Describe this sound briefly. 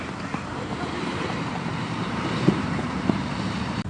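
Softball bunt.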